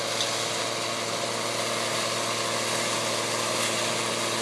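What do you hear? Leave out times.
Combine harvester running steadily while cutting and threshing soybeans, its engine and machinery growing gradually louder as it approaches.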